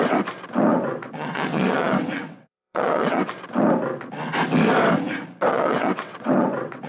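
Tiger roaring in three rough bouts of about two and a half seconds each, with short silences between them.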